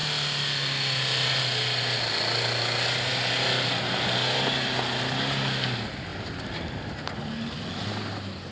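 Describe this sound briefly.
Jeep Cherokee engine working under load with a steady note, growing louder as the Jeep comes closer, over a hiss of tyres churning through snow.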